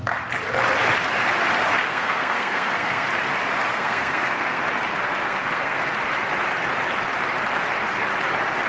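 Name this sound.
applause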